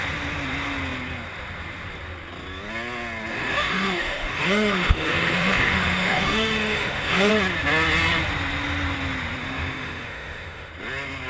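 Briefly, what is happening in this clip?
Motocross bike engine at full race pace heard from on the bike, revs climbing and falling again and again as it accelerates and shifts, with the throttle eased off briefly a few times before it picks up again.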